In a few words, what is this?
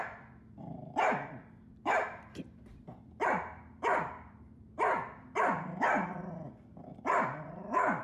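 dog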